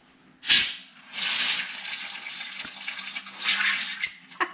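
Lid of a jar of fermented kimchi being cracked open: a sudden loud hiss a little under a second in as built-up fermentation gas escapes, followed by a few seconds of uneven fizzing and gurgling as the brine bubbles over.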